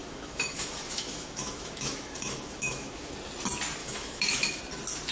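Metal forks clinking and scraping against bowls while eating noodles: a string of separate sharp clinks, roughly one every half second.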